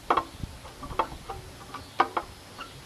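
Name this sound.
blade guard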